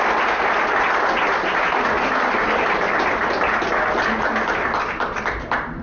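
Audience applauding, a dense patter of many hands clapping that dies away quickly about five and a half seconds in.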